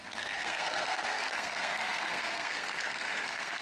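Large crowd applauding, swelling up about a third of a second in and then carrying on steadily.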